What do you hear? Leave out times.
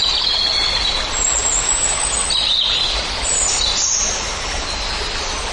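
Caged canaries and finches calling: scattered short, high chirps over a steady background hiss and low hum.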